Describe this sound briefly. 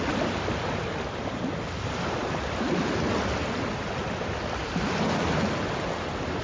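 Small waves washing in over a flat, shallow sandy beach.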